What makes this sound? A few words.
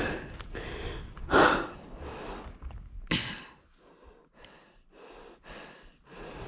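breathing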